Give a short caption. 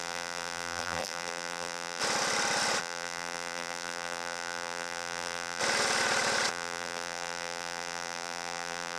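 Go-kart engine running steadily at low speed, close to the kart's onboard microphone.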